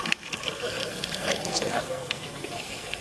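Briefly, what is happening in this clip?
Soundtrack of underwater reef footage heard over a room's speakers: continuous crackling and bubbling water.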